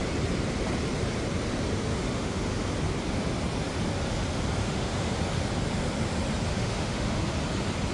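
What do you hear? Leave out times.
Steady rushing of a large waterfall and the rapids below it, with swollen, muddy floodwater pouring through a rock gorge.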